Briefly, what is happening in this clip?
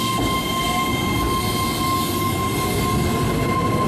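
Keihan 3000 series electric train pulling out of the station.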